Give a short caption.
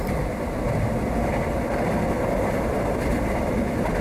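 Subway train running, heard from inside the car.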